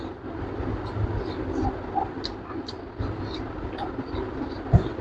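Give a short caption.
Close-up eating sounds of a person eating rice and fish by hand: chewing, with many small wet mouth clicks and smacks, over a steady background hum.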